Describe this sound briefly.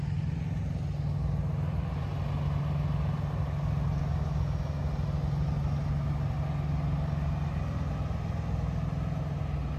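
Semi-truck diesel engine running at a steady idle.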